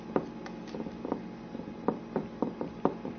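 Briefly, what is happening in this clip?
Hands folding and pressing raw pastry edges over a filled tartlet: many irregular soft taps, clicks and squishes.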